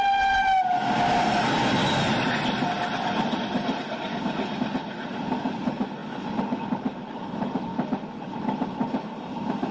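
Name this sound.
train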